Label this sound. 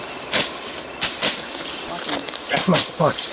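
footsteps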